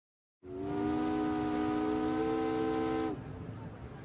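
A steam whistle blowing one long, steady blast: a chord of several tones over a hiss of steam. It starts about half a second in and stops abruptly near the end, leaving a fainter hiss behind.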